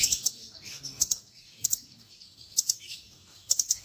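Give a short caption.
Blue nuthatch calling: a rapid, irregular string of sharp high chips and short rising-and-falling chirps.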